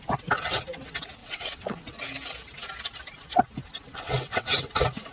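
A metal spoon scrapes and scoops the soft, juicy flesh of an ice cream melon in short irregular strokes. Wet bites and chewing follow as a spoonful is eaten.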